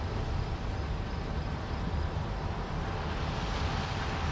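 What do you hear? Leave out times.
Steady low mechanical rumble mixed with wind noise on the microphone, with a faint steady whine.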